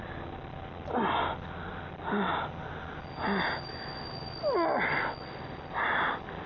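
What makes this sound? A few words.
man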